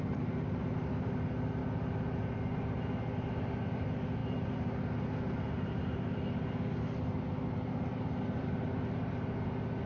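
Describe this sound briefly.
Steady running noise inside a moving passenger train carriage: rumble from the wheels on the rails under a constant low hum, with a few faint clicks.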